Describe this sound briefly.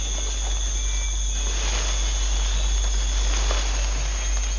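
Tropical forest ambience: a steady high insect drone with scattered short bird chirps.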